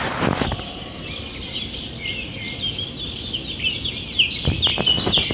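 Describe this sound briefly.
A chorus of many small birds chirping and twittering together in dense, overlapping calls, swelling and fading, with a few brief clicks.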